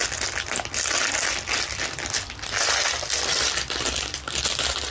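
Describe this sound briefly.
Small plastic bags of diamond-painting drills crinkling as they are handled, in an irregular run of crackles.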